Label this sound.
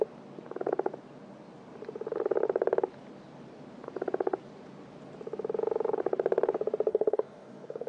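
frog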